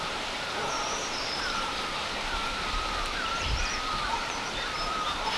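Outdoor forest ambience: birds calling over and over in short chirps, over a steady background hiss.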